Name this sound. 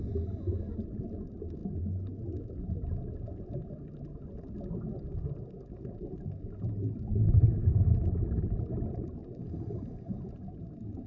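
scuba bubbles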